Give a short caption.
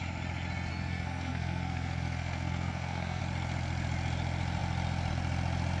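Fiat 480 tractor's three-cylinder diesel engine running steadily under load as its blade pushes soil.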